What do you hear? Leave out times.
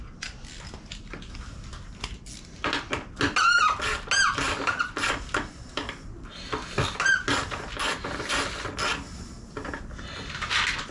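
Plastic squeaking and creaking as the plastic tank shroud of a Suzuki RM65 dirt bike is pushed and worked into place, with several short squeals.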